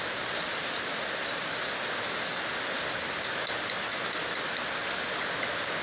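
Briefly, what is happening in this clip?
Two eggs being beaten by hand in a bowl: a utensil clicks against the bowl in quick spells over a steady background hiss.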